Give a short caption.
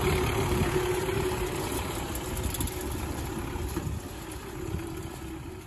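Belarus tractor's diesel engine running steadily under load while pulling a wheel hay rake.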